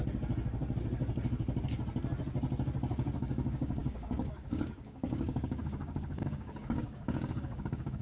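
Small boat engine running steadily at idle, a fast even pulsing. There are a few knocks and a brief drop about four and a half seconds in.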